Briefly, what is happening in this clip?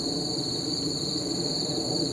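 Cessna 172's engine droning steadily at reduced power on landing approach, under a steady high chirring of crickets.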